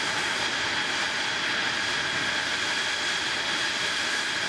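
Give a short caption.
F-16 Fighting Falcon's turbofan engine running at a steady power setting during a ground engine run, the jet anchored to a trim pad. A steady rushing jet noise with a high whine that holds one pitch.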